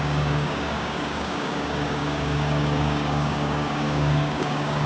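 Steady whirring hum of an electric floor fan running, with a faint click near the end.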